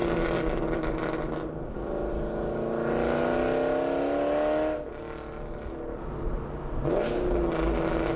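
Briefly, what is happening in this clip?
Ford Mustang GT's 4.6-litre V8 under hard acceleration, the exhaust note climbing in pitch through the revs and dropping back at each shift, about seven pulls in a row.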